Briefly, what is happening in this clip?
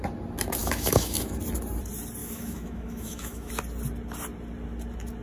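Packaging being torn and handled by hand, with scattered sharp clicks and crinkles over a low steady hum.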